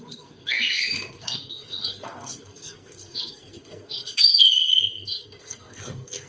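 Caged pet birds chirping and flapping their wings, with one loud held call lasting about a second near the middle, as a trigger spray bottle spritzes mist into the cage.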